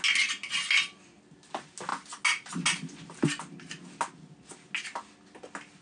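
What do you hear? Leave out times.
Steel drywall taping knife scraping and spreading joint compound along a drywall corner.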